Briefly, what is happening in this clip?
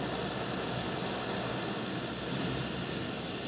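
Steady engine noise of airliners taxiing, first jet engines, with abrupt changes where the footage is cut.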